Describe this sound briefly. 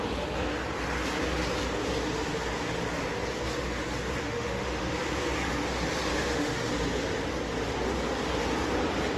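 A field of dirt late model race cars running at speed around the track, their V8 engines blending into one loud, continuous drone.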